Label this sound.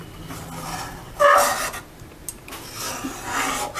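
stirring spoon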